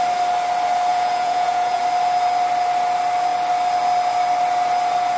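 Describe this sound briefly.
Electric balloon inflator running steadily with a high motor whine as it fills a foil pumpkin balloon.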